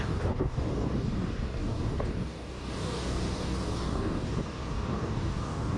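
Water spraying from a hose nozzle onto hay in a feed mixer wagon, over a steady low rumble and wind on the microphone.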